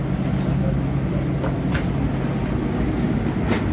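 Steady mechanical hum of commercial kitchen equipment, with a few short clicks and knocks scattered through it.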